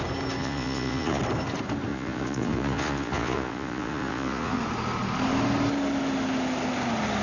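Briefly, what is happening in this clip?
Garbage truck on a Hino chassis working a rear-load stop.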